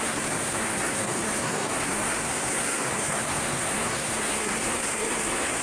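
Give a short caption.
A river in flood rushing steadily over rocks.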